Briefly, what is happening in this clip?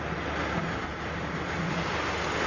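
Car engine and tyre noise heard from inside the cabin while driving.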